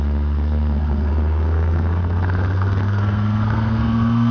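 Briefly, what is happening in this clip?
Go-kart engine running under load, its pitch falling as it slows and climbing again as it accelerates, several times over.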